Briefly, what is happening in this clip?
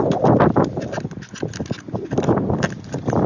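A knife blade cutting and prying through the thin sheet metal of an empty green bean can, an uneven scraping and crinkling of tin with scattered sharp clicks.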